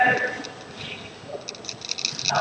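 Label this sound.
voice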